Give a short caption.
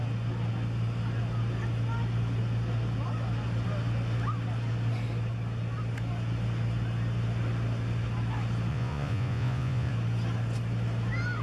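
Electric air blower keeping an inflatable slide inflated.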